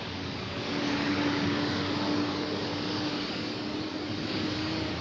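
A motor vehicle's engine humming at one steady pitch, starting about half a second in, over a loud, even rush of outdoor noise.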